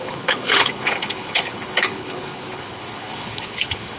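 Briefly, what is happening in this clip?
A socket ratchet and wrench clicking and clinking on the steel bolts of a front disc-brake caliper bracket as the nuts are run down.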